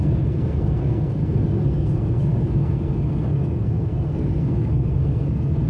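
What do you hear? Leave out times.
Cabin noise of an Embraer E175 on its takeoff roll: its GE CF34-8E turbofans running at takeoff thrust, heard as a loud steady roar mixed with the deep rumble of the wheels on the runway.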